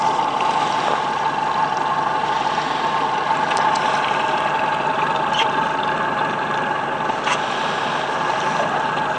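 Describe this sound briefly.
A boat's Yamaha outboard motor runs steadily, with an even, unchanging hum and whine. A few faint clicks sound over it.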